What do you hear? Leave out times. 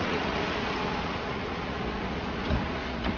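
Dodge Charger engine idling with its electric radiator cooling fan running, a steady hum and rush.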